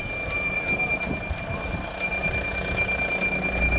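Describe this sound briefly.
Riding on a road bicycle.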